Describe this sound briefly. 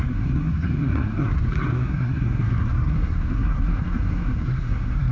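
ATV (quad bike) engines running steadily.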